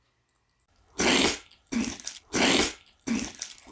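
Close-miked mouth sounds from a person eating: a quick run of loud, breathy puffs, each under half a second, starting about a second in.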